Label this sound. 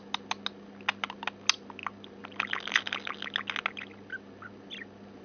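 budgie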